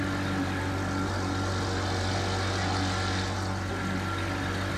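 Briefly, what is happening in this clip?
Small aluminium fishing boat's motor running steadily under way, with water rushing along the hull.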